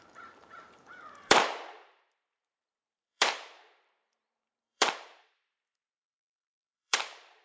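Four single 9mm pistol shots from a Polymer80 Glock 19-pattern pistol, fired one at a time about two seconds apart, each a sharp crack with a short echo.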